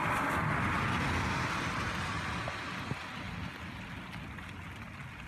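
Thunder rolling after a lightning strike, loudest at first and then dying away steadily over several seconds.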